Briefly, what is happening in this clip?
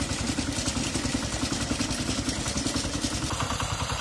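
A Kentavr MB 1010DE-6 walk-behind tractor's single-cylinder diesel engine runs steadily as the machine drives along a frozen, snow-covered track.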